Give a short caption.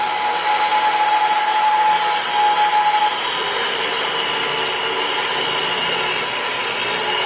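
Ryobi benchtop table saw running with a steady whine while OSB boards are ripped into 9-inch-wide strips.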